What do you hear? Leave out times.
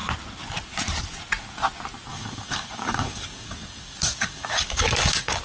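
Hands working a die-cast toy car loose from its cardboard display packaging: scattered faint clicks, scrapes and crinkles of card and metal.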